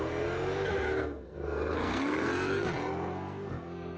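Drag car's engine revving hard through a burnout on drag slicks. The revs dip briefly about one and a half seconds in, then climb again as the car pulls away down the strip, and the sound fades near the end.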